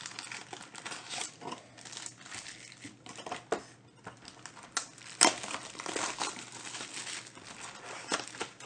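Clear plastic shrink wrap on a trading card box being crinkled and torn off, in irregular crackles with one louder rip about five seconds in.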